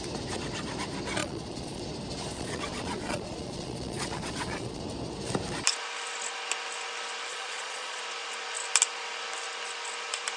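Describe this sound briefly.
Kitchen knife dicing raw chicken on a plastic cutting board: irregular taps of the blade on the board with slicing and scraping strokes.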